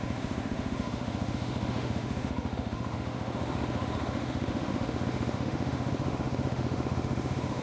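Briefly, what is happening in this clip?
Homemade bandsaw mill running steadily while ripping teak boards: a constant machine hum under the hiss of the blade cutting wood.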